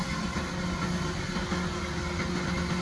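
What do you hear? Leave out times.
Kubota DC-105X combine harvester's diesel engine and machinery running steadily as it cuts rice.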